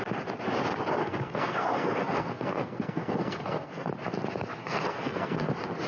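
Rustling and crinkling of a Big Agnes Double Z inflatable sleeping pad's nylon and a quilt strap being handled and clipped on, with many small scattered clicks.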